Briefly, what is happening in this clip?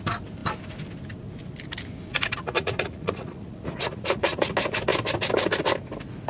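Steel hand tools and metal parts clinking and scraping on a web guide's steel frame.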